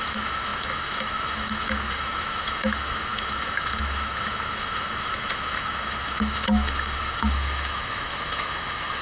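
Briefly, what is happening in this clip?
Rain falling, heard through a waterproof camera case: a steady hiss with scattered sharp ticks of drops striking the case.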